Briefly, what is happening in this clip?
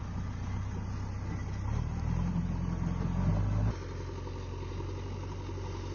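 JCB 3DX backhoe loader's diesel engine running as the machine pushes and levels soil with its front bucket, the note rising and falling with the work.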